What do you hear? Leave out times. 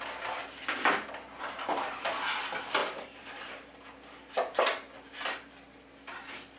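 Clear plastic clamshell packaging being pried apart and handled, with irregular crackles, clicks and light clatter.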